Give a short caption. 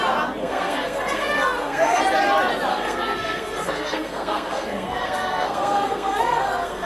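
Many people talking at once, an indistinct hubbub of conversation filling a room.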